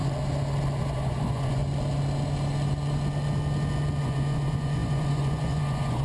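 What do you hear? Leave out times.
Motorcycle engine running at a steady road speed.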